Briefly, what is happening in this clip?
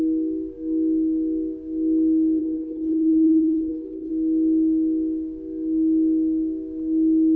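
Several crystal singing bowls ringing together in long, overlapping tones that pulse and swell slowly.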